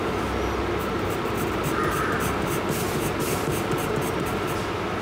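Pencil scratching on paper in quick shading and hatching strokes, faint.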